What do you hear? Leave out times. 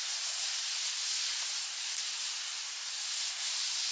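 Skirt steak, tofu and vegetables sizzling in skillets over a log fire, a steady hiss, with a few faint snaps from the burning wood.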